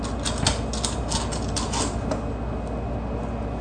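Hands working short hair into a roll: a rapid run of light clicks and rustles for about two seconds, thinning out after that.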